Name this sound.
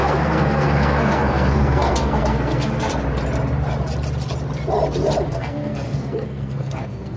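dog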